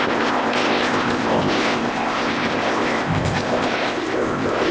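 Pond water sloshing and splashing as people wade chest- to neck-deep through it, the noise swelling and easing about once a second.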